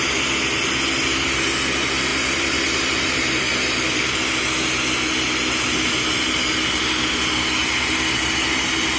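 Propane-oxygen glassworking torch burning with a steady hiss, with a steady low hum underneath.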